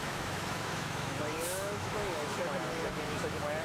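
Steady urban street noise of traffic, with faint voices of people talking in the distance.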